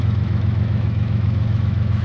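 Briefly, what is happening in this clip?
GE diesel locomotives leading a freight train, running under power as they approach: a steady, loud low engine drone.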